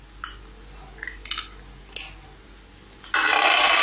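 A few faint clicks while chewing a mouthful, then, about three seconds in, a loud scrape of a metal spoon against a stone-coated frying pan as more food is scooped.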